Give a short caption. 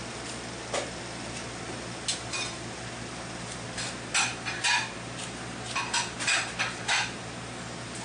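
A spoon and a ceramic plate clinking and tapping on a steel counter as food is plated, in scattered light knocks, some in quick runs. A steady low hum runs underneath.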